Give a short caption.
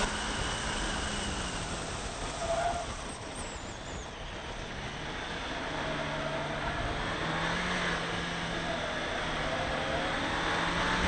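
Seat Leon Cupra R's turbocharged four-cylinder engine pulling hard at track speed. Its pitch climbs and drops back at each of several gear changes, over steady road and wind noise.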